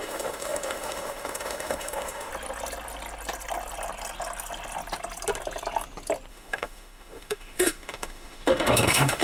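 Water pouring from a glass carafe into the reservoir of a Coleman camping drip coffee maker, a steady trickle that stops about five and a half seconds in. A few light clicks and one sharp clack follow as the plastic lid is shut, then a clatter near the end as the glass carafe is set in place.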